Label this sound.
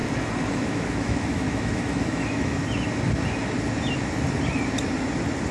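machine hum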